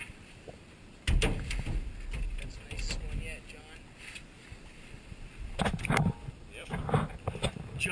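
Waterproof action-camera housing handled in and out of lake water: muffled water noise and rumbling from about one and a half seconds in, with scattered knocks and one sharp, loud knock on the housing a little before the end.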